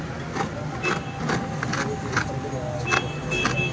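Large hand shears cutting through a fiberglass sheet, a short crisp snip with each closing of the blades, about seven or eight irregularly spaced, over a steady low hum.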